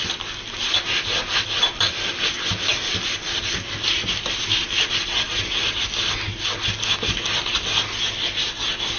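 Steel-wool scourer scrubbing a dirty metal cooking pot in quick back-and-forth strokes, a continuous harsh scraping rasp, with a couple of sharper knocks about one and a half seconds in.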